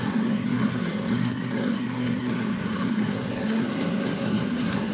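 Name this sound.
boat engine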